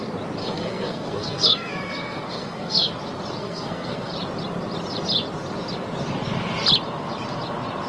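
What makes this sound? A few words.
bird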